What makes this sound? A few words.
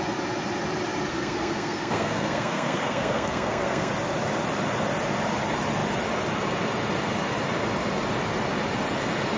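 jet aircraft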